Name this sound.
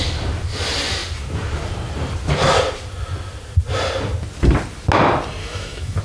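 breathing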